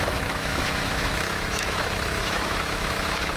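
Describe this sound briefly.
Small gas-powered water pump engine running steadily while it feeds river water into a sluice box.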